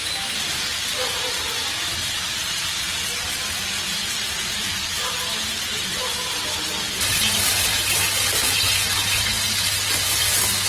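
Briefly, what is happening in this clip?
Fish steaks sizzling in oil in a frying pan, a steady hiss.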